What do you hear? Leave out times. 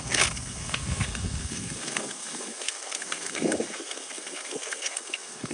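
Handling noise from a plastic basket of toy cars being carried: scattered clicks and rustles.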